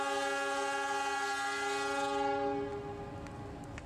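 Air horn of a CC 206 diesel-electric locomotive giving one long, steady blast as the train departs. The blast ends about three seconds in, leaving the low rumble of the moving train.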